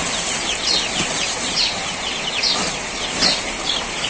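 Young chicks peeping: short, high peeps repeated roughly once or twice a second.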